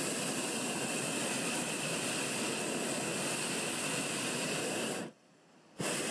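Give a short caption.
Hot-air balloon's propane burner firing.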